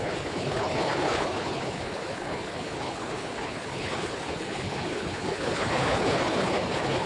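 Ocean surf: small waves breaking among black lava rocks and washing up a sand beach, a steady hiss that swells twice, about one and a half seconds in and again near the end.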